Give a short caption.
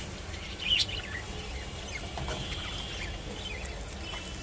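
A budgerigar nibbling and tearing fresh water spinach leaves: scattered small beak clicks and leaf crackles.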